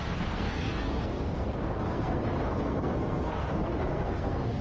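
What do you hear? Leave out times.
Wind buffeting the microphone, with steady wash of small surf waves breaking around the pier pilings.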